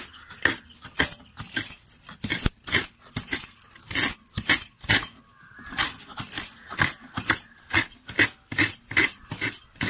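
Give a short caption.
Coconut being grated by hand.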